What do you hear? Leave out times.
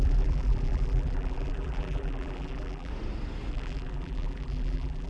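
Car driving on a town road: a steady low rumble of road, engine and wind noise buffeting the microphone.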